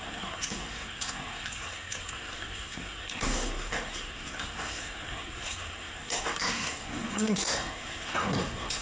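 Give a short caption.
Metal spoons and forks clinking and scraping against ceramic soup bowls during eating: scattered sharp clicks.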